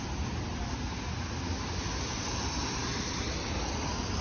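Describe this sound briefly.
Traffic on rain-wet streets: a steady rumble of cars.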